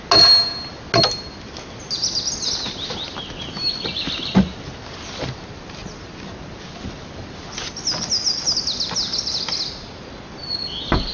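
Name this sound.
wood chopping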